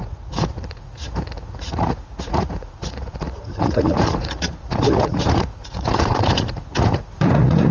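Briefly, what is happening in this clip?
Metal clinks and scrapes of a ratchet and socket being worked on the nuts of a Hustler vertical antenna's aluminium base.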